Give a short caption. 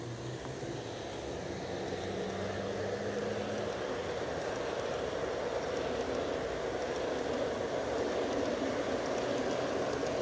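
G scale model freight train rolling past close by.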